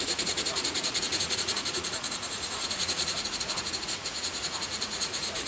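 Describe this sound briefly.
Red colored pencil shading on paper: a steady, scratchy rubbing made of rapid back-and-forth strokes.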